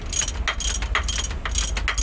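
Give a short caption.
Hand ratchet wrench clicking in quick, uneven strokes, turning bolts at the output end of a truck transmission, over a steady low hum.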